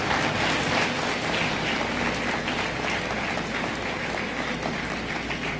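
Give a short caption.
Large audience applauding, the clapping slowly fading away.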